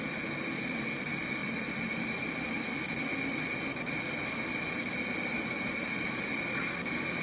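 Doorbell camera audio: a steady hiss with a constant high-pitched whine, unchanging throughout.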